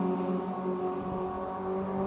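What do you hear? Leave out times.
A motor vehicle passing along the road.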